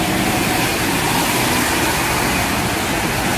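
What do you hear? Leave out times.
A bus running on the road, engine and road noise together.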